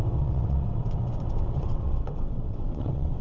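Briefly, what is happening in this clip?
DAF lorry driving, heard from inside its cab: a steady low engine and road rumble with scattered light clicks and knocks.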